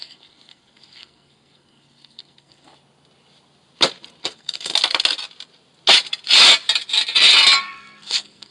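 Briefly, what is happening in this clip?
Steel flat shovel chopping down through turf along a concrete edge, the blade scraping and clinking against the concrete.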